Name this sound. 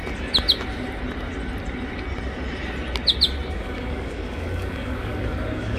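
bird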